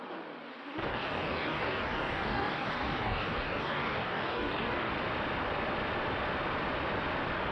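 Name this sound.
drone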